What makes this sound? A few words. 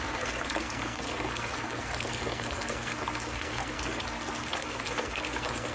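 sluice water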